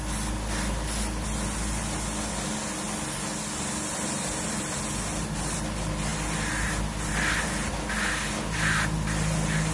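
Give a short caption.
Airbrush spraying paint with a steady hiss that stops briefly several times as the trigger is let off, over a steady low hum.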